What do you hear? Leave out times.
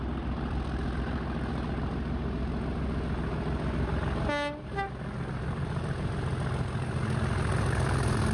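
Class 37 diesel locomotive under full power hauling coaches, its engine thrash building as it approaches.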